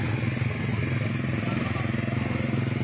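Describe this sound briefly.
Motorcycle engine running at a steady, even pitch.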